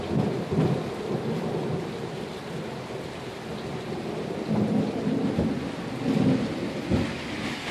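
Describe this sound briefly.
Steady rain falling.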